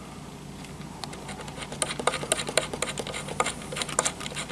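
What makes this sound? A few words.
screw standoffs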